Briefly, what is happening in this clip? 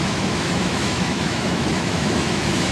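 Freight train of covered hopper cars rolling past at steady speed: a continuous rumble and clatter of steel wheels on the rails.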